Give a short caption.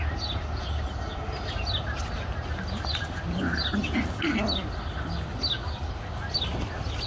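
A bird calling over and over.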